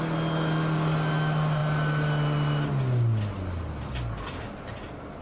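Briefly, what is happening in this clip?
Toyota Corolla T-Sport's four-cylinder engine heard from inside the cabin, running hard with its pitch stepping down at several gear changes. Later it settles to a lower, slowly falling note.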